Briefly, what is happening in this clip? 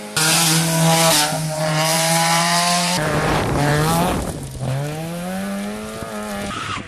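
Rally car engines revving hard, their pitch climbing and dropping with gear changes and passes, the sound cutting abruptly several times from one car to the next.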